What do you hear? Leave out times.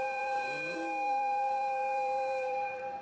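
EF55 1 electric locomotive's air whistle blown from the cab: one long, steady blast of several pitches sounding together.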